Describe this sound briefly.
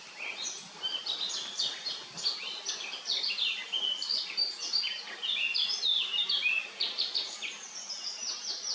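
Songbirds singing continuously, a dense stream of quick high chirps and trills.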